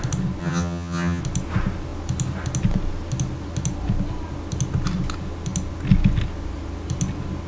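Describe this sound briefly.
Scattered, irregular soft clicks of a computer mouse and keyboard keys being pressed while editing on a computer, over a low steady hum.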